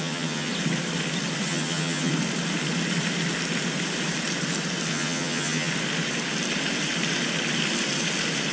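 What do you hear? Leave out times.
Steady rush of falling water from a pond fountain, with a few faint ticks.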